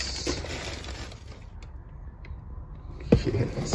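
Hands handling a cardboard parcel and its packing: papery rustling that dies down in the middle, then a sharp knock about three seconds in and a few lighter clicks after it.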